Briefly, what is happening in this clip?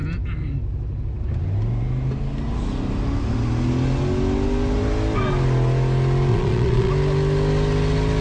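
Mercury Marauder's V8 heard from inside the cabin at full throttle.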